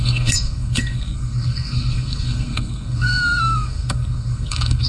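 Outdoor creekside ambience with a low steady hum. There are two sharp clicks in the first second and a few fainter ticks later. A bird gives one wavering, slightly falling call a little past the middle.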